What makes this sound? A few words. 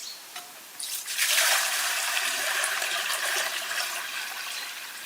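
knife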